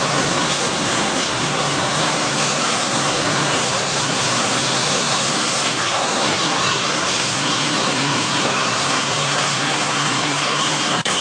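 Fire engine's pump and engine running steadily under the loud hiss of water from the hose streams. Near the end the sound cuts out for an instant, and after that a steady high tone sounds over it.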